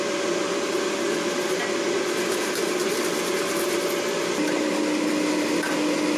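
Philips air fryer's fan running with a steady whirr and hum; the hum drops to a lower pitch about four and a half seconds in. A few faint clinks of a fork against the wire-mesh basket.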